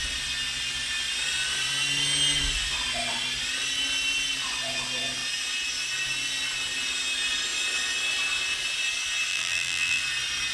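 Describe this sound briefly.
Blade mCX2 ultra-micro coaxial helicopter in flight: its two coreless motors and rotors give a steady high whine whose pitch wavers up and down with the throttle, dipping a few times.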